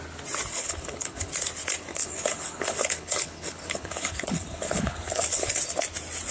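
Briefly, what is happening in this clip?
Newspaper crinkling and crackling in many short, irregular crackles as it is folded down about a centimetre around the rim of a handmade paper pot.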